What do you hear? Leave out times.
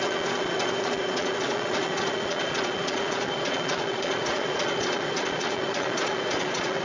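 Farm implement driven by the Shop Dog's hydrostatic PTO, running in the shop.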